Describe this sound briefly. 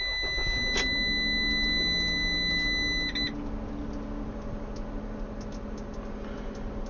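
Ram ProMaster dashboard warning tone with the key in the ignition.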